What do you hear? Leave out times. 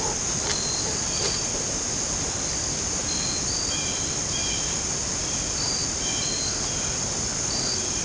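A steady, high-pitched outdoor insect chorus.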